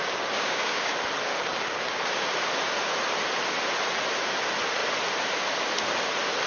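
Steady rain falling, an even hiss, with one faint click about five and a half seconds in.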